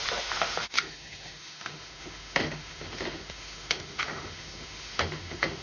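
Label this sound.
frying food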